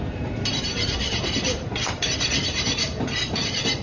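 Light metallic clinking and scraping of butcher's metal tools and utensils, with a few sharper clicks in the second half.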